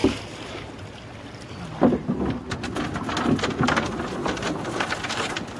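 A wooden pole being worked against the bottom of a shallow river to push a boat upstream over a rapid: a light knock at the start, a sharp knock about two seconds in, then a run of quick splashes and drips of water off the pole and around the hull.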